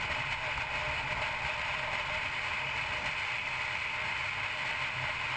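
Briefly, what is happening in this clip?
2012 Mercedes-Benz C250 Coupe driving at steady speed: continuous, even tyre and wind noise with no change in pace.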